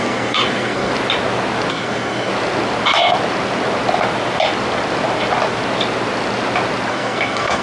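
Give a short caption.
A spoon knocking and stirring in a small plastic bowl as a toddler plays.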